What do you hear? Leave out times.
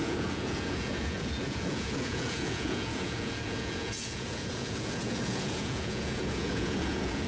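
Coal train's freight cars rolling past: a steady rumble of steel wheels on rail with clickety-clack over the rail joints and a thin steady squeal.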